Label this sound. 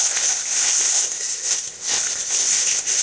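plastic bag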